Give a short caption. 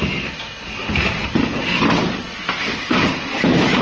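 A remote-control car's small electric motor whirring in short, irregular stop-start bursts, with frequent knocks and rattles.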